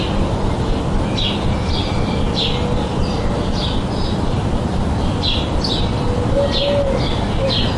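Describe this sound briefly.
Small birds chirping.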